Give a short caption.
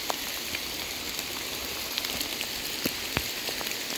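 Heavy rain pouring down steadily, with scattered sharp taps of drops striking close by.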